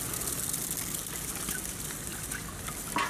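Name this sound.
pouring water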